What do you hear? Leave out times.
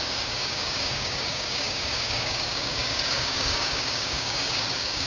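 Heavy monsoon rain falling steadily: a loud, even hiss with no let-up.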